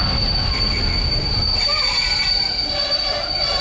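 PKP passenger coaches rolling past a platform, their running gear giving a steady high-pitched metal-on-metal squeal, with more squealing tones joining about halfway through, over the low rumble of the wheels on the rails.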